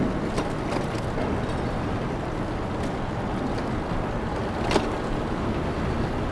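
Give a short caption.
Street noise heard from a moving bicycle: wind rushing over the microphone over a steady low rumble of city traffic, with a few sharp clicks.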